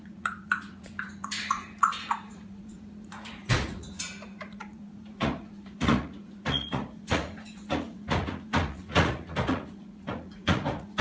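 Congo African grey parrot clambering around its cage: irregular clicks and knocks of its beak and feet on the metal bars, rope ring perch and hanging toys, coming thicker from about three and a half seconds in. A few short soft chirps come near the start.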